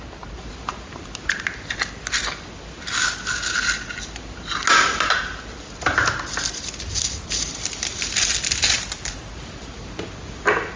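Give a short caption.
A plastic container handled and opened.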